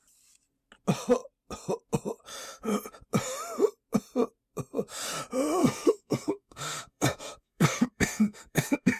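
A person coughing in a long fit: many short coughs in quick succession, starting about half a second in, some carrying a voiced groan.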